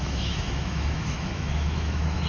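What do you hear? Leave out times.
Metal clicks and clinks of a ring spanner and an Allen key on the timing-belt tensioner nut of a VW 2.0 TDI PD engine as the nut is tightened.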